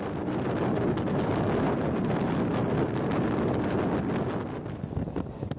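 Electric local train (EMU) running at about 90 km/h, heard at its open doorway: wind buffeting the microphone over a steady rush of wheel and rail noise with frequent clicks. The noise drops somewhat about four and a half seconds in.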